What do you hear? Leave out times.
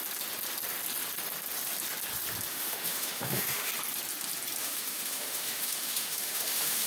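Rain falling steadily.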